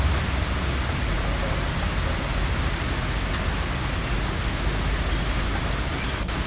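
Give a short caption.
Steady heavy rain falling on surfaces, with a low rumble of thunder swelling underneath at times.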